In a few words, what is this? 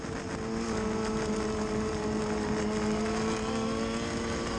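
race car engine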